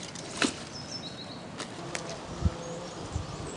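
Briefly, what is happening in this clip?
Malabar spinach leaves and vines rustling as they are picked and handled by hand.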